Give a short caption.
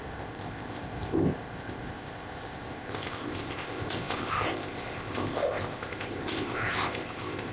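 Par-boiled potato sticks deep-frying in vegetable oil in a steel wok on their first fry: a steady sizzle of moisture bubbling out, with scattered sharp clicks and pops as a slotted metal spoon stirs them.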